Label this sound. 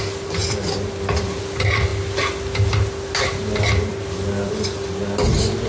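spatula stirring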